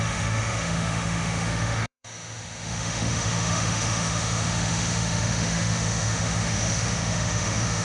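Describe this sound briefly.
Antique farm tractor's engine running steadily under load as it pulls a weight-transfer sled.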